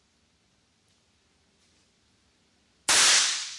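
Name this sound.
blank pistol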